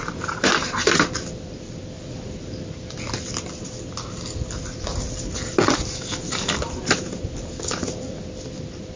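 Gloved hands handling plastic catheter drainage tubing and its packaging: light rustling with a few sharp clicks and crinkles, the loudest about six seconds in.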